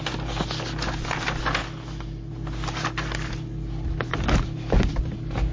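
Paper service-sheet pages in a ring binder being turned and unfolded: short rustles and clicks of handled paper, with a couple of low thumps about two-thirds of the way through. A steady low hum runs underneath.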